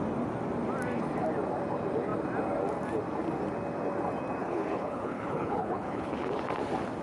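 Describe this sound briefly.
Jet engines of a Boeing 787 landing and rolling out on the runway.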